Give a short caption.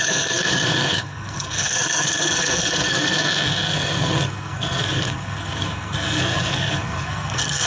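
Hand-held turning chisel cutting into a spinning wooden blank on a lathe: a steady scraping hiss of wood being shaved, which stops briefly several times and starts again.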